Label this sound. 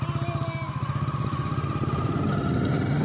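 motorcycle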